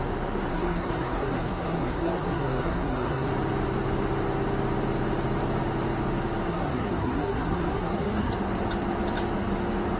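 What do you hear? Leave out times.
A car driving at road speed, heard from inside the cabin: steady engine hum and tyre and road noise.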